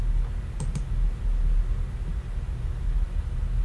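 Two quick computer mouse clicks about a second in, over a low steady hum.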